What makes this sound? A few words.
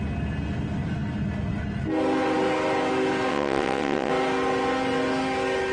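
train horn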